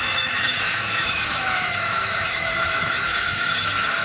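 Battery-powered cordless circular saw cutting through a wooden board, a steady motor whine with the blade in the wood. The whine sags a little in pitch through the middle of the cut.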